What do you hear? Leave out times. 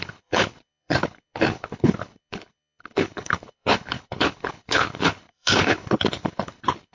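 Close-up chewing and biting of two people eating dry roti and chicken curry.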